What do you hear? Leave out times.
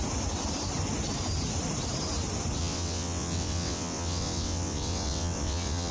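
City street ambience with a steady traffic rumble.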